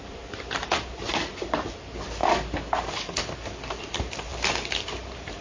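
Plastic and foil snack wrappers crinkling as they are handled, in a string of irregular crackles and ticks.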